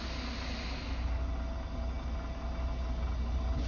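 Compressed air hissing out through an asphalt distributor's spray-bar nozzles as the air purge blows leftover bitumen out of the bar. The hiss stops about a second in and another burst starts near the end, over the truck engine running steadily.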